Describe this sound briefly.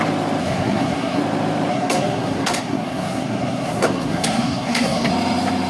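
Bobcat 331 mini excavator's diesel engine running steadily, with shovels and a broom scraping and knocking on broken asphalt.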